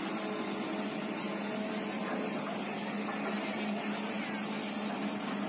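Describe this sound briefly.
A motor running steadily, a constant low hum under a loud rushing hiss.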